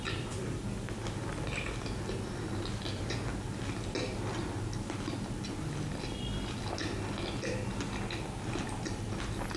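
A person chewing food close to the microphone with the mouth closed: irregular soft, wet mouth clicks and smacks over a steady low hum.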